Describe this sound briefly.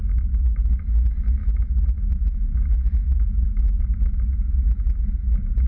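Strong gusty wind buffeting the microphone in a low, loud, continuous rush, over the steady rolling and drivetrain hum of a Strada velomobile riding at speed.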